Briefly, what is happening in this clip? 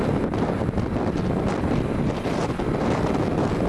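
Steady, loud wind noise buffeting the microphone of a motorcycle moving at road speed.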